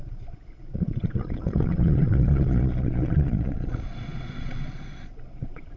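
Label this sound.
scuba regulator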